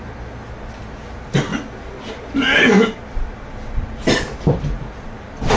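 A person coughing and clearing their throat in short fits, the loudest and most voiced about three seconds in.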